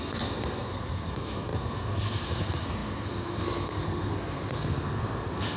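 Automatic car wash heard from inside the car: a steady low rumble and hiss of the wash equipment and water spray against the car, with scattered sharp taps and clicks, the loudest about four and a half seconds in.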